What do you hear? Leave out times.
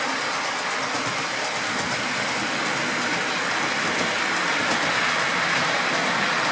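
Model trains running on a layout: a steady rolling noise of wheels on the track with a faint high motor whine.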